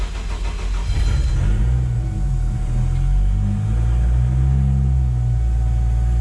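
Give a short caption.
Toyota 1JZ-GTE turbocharged inline-six starting: after a steady whine that stops and a short lull.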